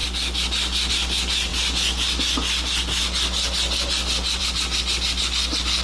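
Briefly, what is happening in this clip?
Sandpaper rubbed rapidly back and forth by hand on a Honda CBX's aluminium clutch cover, taking off the corroded surface layer, with a few brief pauses between runs of strokes.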